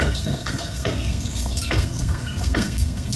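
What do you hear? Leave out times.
Light rain dripping.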